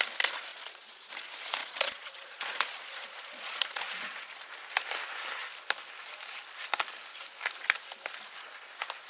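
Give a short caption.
Leafy garden plants rustling and stems snapping as greens are picked by hand: irregular sharp clicks and crackles over a constant rustle of leaves.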